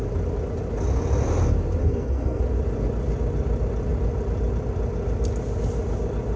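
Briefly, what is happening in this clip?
Road and engine noise of a moving car heard from inside the cabin.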